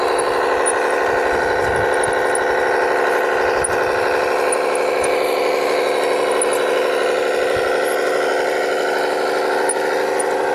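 Small electric motor whining steadily at an even pitch, with faint light ticking over it.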